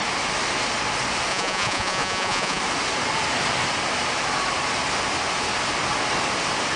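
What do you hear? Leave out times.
Steady rushing noise of a veneer-slicing workshop with its machinery running.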